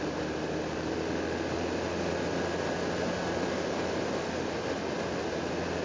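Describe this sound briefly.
Motorcycle engine running steadily under heavy wind rush over the action camera's microphone.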